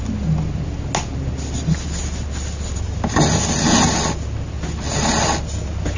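Embroidery thread being drawn through fabric stretched in a hoop: several soft rasping swishes, the loudest about three and a half seconds in, after a single click. A steady low hum runs underneath.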